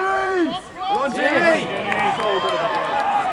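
Several men's voices shouting over one another with no clear words: players' and touchline calls during open rugby play.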